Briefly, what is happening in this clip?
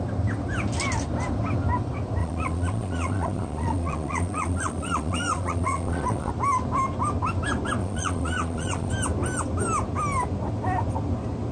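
Six-week-old toy poodle puppies yipping and whining in a rapid string of short, high-pitched, falling calls as they play-fight.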